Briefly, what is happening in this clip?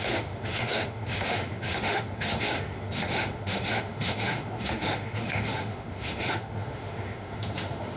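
Small knife cutting tomatoes on a wooden chopping board.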